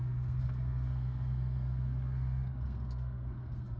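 1973 Toyota Hilux's 2.0-litre 18R four-cylinder engine pulling steadily in fourth gear at about 30 mph, heard from inside the cab as a steady low drone; it eases off slightly a little under three seconds in.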